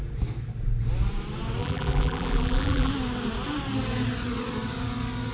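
Motorcycle engine running low, then opening up about half a second in with a buzzing note that rises, dips briefly and settles into a steady pitch, with a hiss of wind or road noise behind it.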